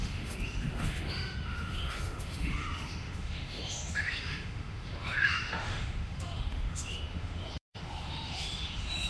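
Birds chirping in scattered short calls over a steady low background rumble. The sound cuts out for a moment about eight seconds in.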